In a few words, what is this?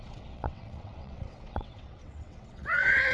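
horse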